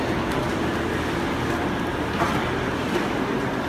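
Steady din of woodworking machinery in a veneer factory, with a few light clicks and knocks.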